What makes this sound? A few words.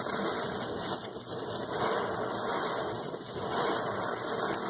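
sponge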